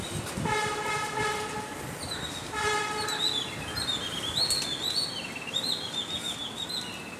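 A vehicle horn sounds twice, a long steady honk and then a shorter one, after a few low knocks at the start. From about two and a half seconds in, a bird sings a run of high warbling chirps until the end.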